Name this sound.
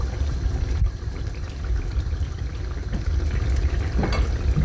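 simmering stew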